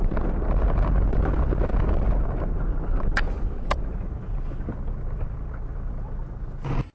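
Car driving noise picked up by a dashcam microphone inside the car: a loud, steady low rumble. Two sharp knocks about three and a half seconds in, then it cuts off suddenly near the end.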